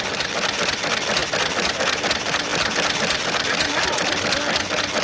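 Old hit-and-miss stationary engine running, with a steady, fast and uneven clatter of clicks from its works.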